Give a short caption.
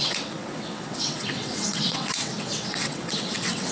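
Soft rustling and creasing of paper being folded and pressed flat by hand.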